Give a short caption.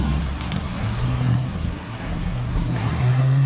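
Lobster boat engine running as the boat motors along the wharf, with its wake churning the water.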